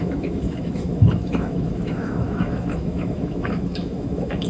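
A person chewing a mouthful of soft fettuccine pasta, with wet mouth smacks and scattered small clicks.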